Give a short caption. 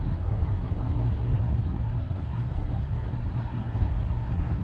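Honda 400X parallel-twin motorcycle riding at a steady speed: a steady low engine drone under even wind and road noise, heard from a microphone on the bike or rider.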